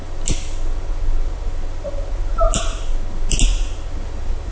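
Computer mouse button clicks, a few separate sharp clicks with two in quick succession about three and a half seconds in, over a steady low background hum.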